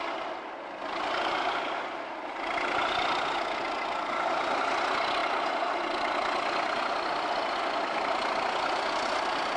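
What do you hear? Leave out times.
Pair of Class 37 diesel-electric locomotives, each with an English Electric V12 engine, working hard as they pull away with a train.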